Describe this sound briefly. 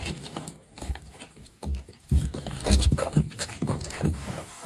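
Irregular low bumps and rustling of monkeys shuffling about and picking at trail mix scattered on a plastic playground deck, with a few sharp clicks. The loudest bumps come late, as the phone is swung around.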